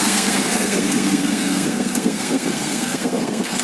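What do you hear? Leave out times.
Steady road and traffic noise heard from a moving pedal becak (cycle rickshaw).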